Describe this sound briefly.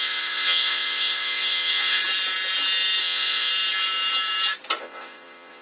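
Corded electric grooming clippers running with a steady hum while cutting a Welsh terrier's coat.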